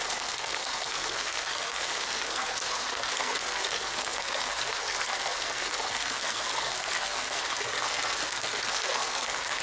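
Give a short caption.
Stream water flowing over and between rocks: a steady, even rush with no pauses.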